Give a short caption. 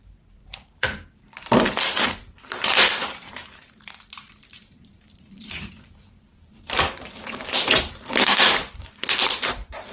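Thick green crunchy slime with small beads mixed in being squeezed and pressed by hand, crackling and popping in repeated bursts.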